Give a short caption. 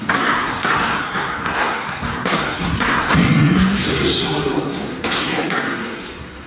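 Table tennis ball clicking off the table and the players' bats in rallies: quick runs of sharp ticks, with short breaks between points.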